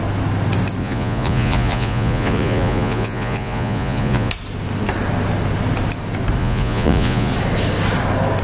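Sharp clicks of a computer mouse and keyboard, scattered irregularly with some quick double clicks, over a steady low hum.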